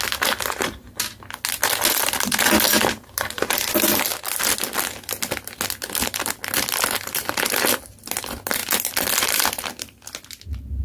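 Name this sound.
plastic bag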